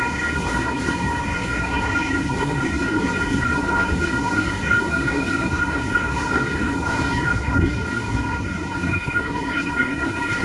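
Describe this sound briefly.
Freight train of container wagons rolling through a level crossing, a steady low rumble of wheels on rail with occasional clacks. The crossing's warning bells ring steadily the whole time the train passes.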